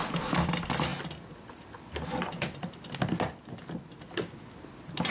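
Hard plastic parts of a Play-Doh soft serve ice cream playset clicking and knocking as they are handled and snapped together, a string of irregular sharp clicks with noisier handling at the start and near the end.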